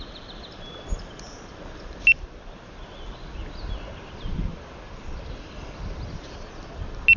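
Birds singing and chirping over stream-side outdoor ambience, with low rustle and handling noise. A short, sharp, high-pitched tick sounds twice, about two seconds in and again near the end, louder than everything else.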